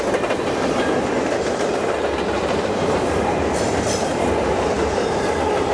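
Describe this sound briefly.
Container-laden intermodal freight cars rolling past: a steady rumble and clatter of steel wheels on rail, with brief wheel squeals now and then.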